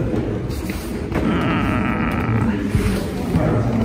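A cat making quiet sounds as it is stroked by hand.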